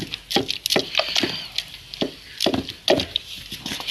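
Wooden stirring stick knocking and scraping inside a metal pot of thick mustard-greens saag as maize flour is worked in: a run of irregular knocks, the loudest about three seconds in.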